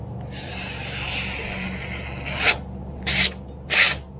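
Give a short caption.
Kitchen knife slicing through a sheet of magazine paper in a paper-cutting test of its edge. It makes a string of about twenty short, crisp swishes.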